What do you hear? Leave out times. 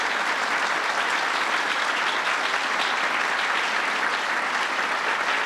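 Audience applause, breaking out all at once and holding steady.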